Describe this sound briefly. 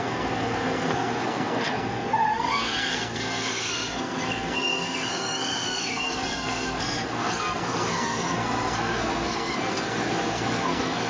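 Kobelco hydraulic excavator's diesel engine running steadily while it digs and loads soil.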